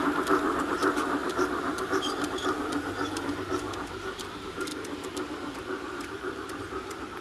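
Large-scale garden-railway model train running past, the rumble of its wheels on the track with scattered clicks. It fades steadily as the train moves away.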